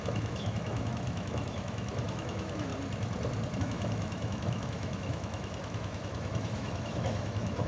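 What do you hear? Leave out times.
Engine of a wooden river passenger boat running steadily, a low, even sound with little change in speed.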